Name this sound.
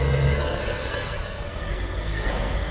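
truck engine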